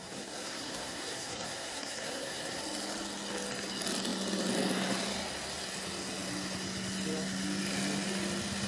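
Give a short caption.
N gauge model train running along the track.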